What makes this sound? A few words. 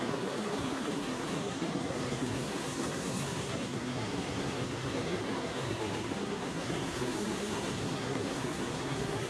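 freight train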